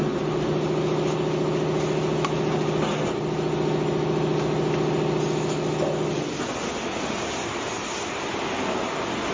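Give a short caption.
5-gallon bottled water filling and capping line running: a steady machine hum with hissing that comes and goes.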